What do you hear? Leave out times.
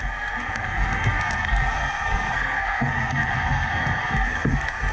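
Underwater airlift dredge running: compressed air rushing and gurgling up the suction pipe as it draws sediment off the seabed, a steady rush over an uneven, surging low rumble.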